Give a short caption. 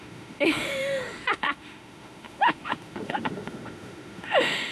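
English springer spaniel barking in short, sharp bursts.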